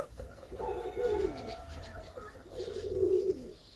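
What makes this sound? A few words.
dove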